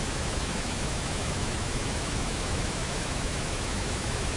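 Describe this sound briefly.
Steady, unbroken hiss of static, heavier in the high range, with a faint thin high tone running through it.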